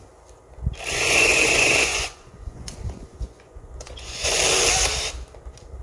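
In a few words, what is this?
chainsaw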